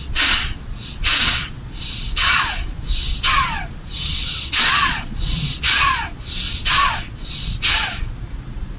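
Kapalbhati pranayama breathing: a man's sharp, forceful exhalations through the nose, repeated in a quick rhythm of roughly one and a half puffs a second, the fast pace meant for people without heart or diabetes problems. Some puffs carry a faint falling whistle.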